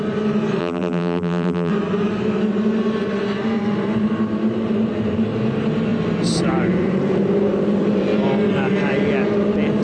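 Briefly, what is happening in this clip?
Formula 2 stock cars racing in a pack, their engines making a steady overlapping drone whose pitch rises and falls as the drivers rev and lift through the bends.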